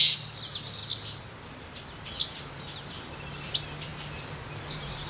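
Birds chirping and calling: a quick flurry of high chirps at the start, then scattered single chirps.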